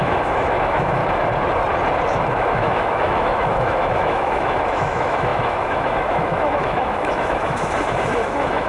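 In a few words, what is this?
horn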